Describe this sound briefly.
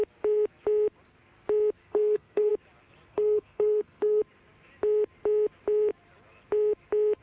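Telephone line tone.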